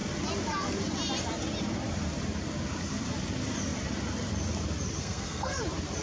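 Indistinct voices of people talking in the background over a steady low rumble, with a short rising-and-falling pitched call near the end.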